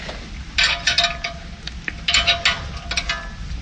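Steel 15 mm wrench and extender clinking and knocking together against the caliper bracket bolt as they are fitted on, in two clusters of sharp clinks about a second in and around two and a half seconds in, each with a short metallic ring.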